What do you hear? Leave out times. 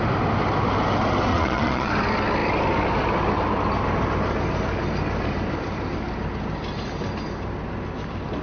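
Tatra T3 tram running past on its rails and moving away.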